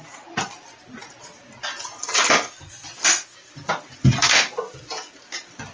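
Cellophane shrink-wrap being torn and crinkled off a cardboard trading-card box, in short irregular rustles and crackles, with a light thump of the box about four seconds in.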